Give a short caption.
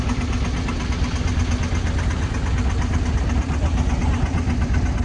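A fishing boat's inboard engine idling steadily with a low, even hum and a rapid, regular firing beat.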